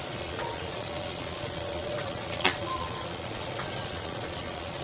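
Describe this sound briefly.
Ribeye steak sizzling steadily in a hot frying pan.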